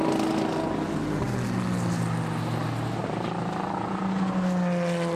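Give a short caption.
IMSA race cars going past one after another at speed, each engine note sliding down in pitch as it passes.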